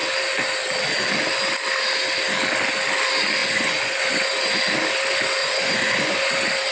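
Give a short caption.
Electric hand mixer (Miyako) running steadily with a constant whine, its beaters whisking duck eggs and sugar into a foam in a plastic bowl.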